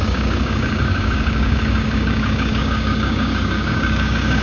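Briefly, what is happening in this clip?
Ford Ranger Wildtrak pickup's diesel engine idling steadily.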